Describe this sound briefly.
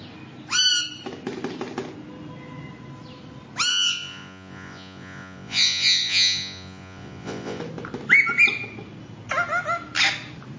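Rose-ringed (Indian ringneck) parakeet giving about fifteen loud, high, short calls, some single and some in quick pairs or runs.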